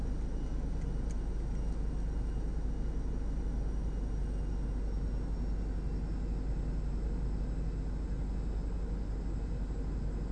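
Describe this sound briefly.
Steady low rumble with an even hiss and faint high whines: constant background noise with no distinct events.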